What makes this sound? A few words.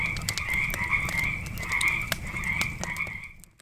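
frogs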